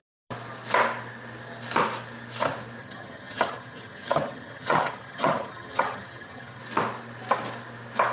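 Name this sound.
knife chopping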